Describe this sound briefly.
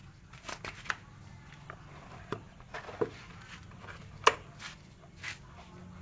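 Handling noises: scattered sharp clicks and knocks as rubber tubs and a small glass are moved about.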